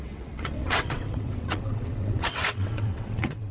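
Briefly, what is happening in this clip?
Vending machines in operation.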